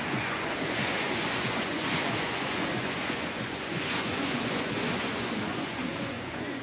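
Surf washing up on a sandy beach, surging every couple of seconds, with wind rushing over the microphone.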